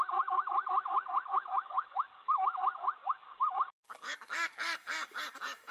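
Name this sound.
bird calls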